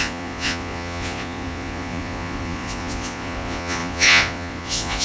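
Light clicks and taps of a Samsung SCX-4623 laser printer's plastic fuser frame being handled and cleaned, with one louder knock about three and a half seconds in.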